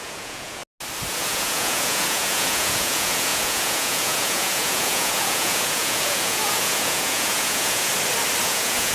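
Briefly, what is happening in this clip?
Waterfall pouring down a steep rock face.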